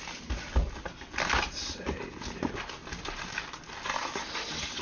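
Plastic wrapping crinkling and tearing as a sealed trading-card box is unwrapped and opened, in irregular crackles with a louder burst about one and a half seconds in.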